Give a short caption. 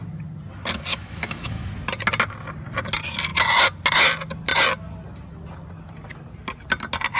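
Cast-iron meat grinder working raw meat through its cutting plate: a run of irregular scraping bursts of uneven length over a steady low hum.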